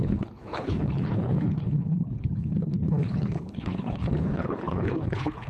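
Water rushing and churning against a phone's microphone on a water slide, with a heavy muffled rumble as the phone goes under water.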